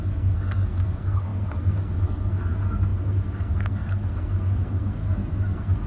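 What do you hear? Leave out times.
Pet rabbit biting and crunching a hand-held carrot.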